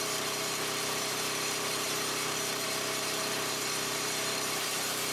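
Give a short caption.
Small single-cylinder 3.5 HP Tecumseh engine on a wood chipper starting and running at speed. It comes in abruptly.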